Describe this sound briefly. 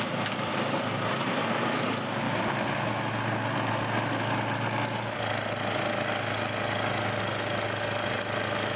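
Ariens two-stage snowblower's small gasoline engine running steadily under load while the machine throws snow out of its chute.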